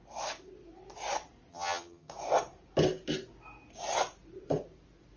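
A painting tool scratching short strokes of gold acrylic paint onto a painted sheet, about nine quick rasping strokes, a few starting with a light tap.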